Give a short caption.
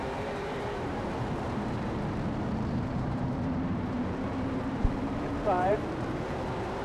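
Late model stock car's engine heard from inside the cockpit while lapping a short oval.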